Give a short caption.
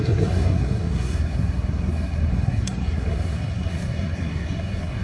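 An engine running steadily in the background, a low even hum.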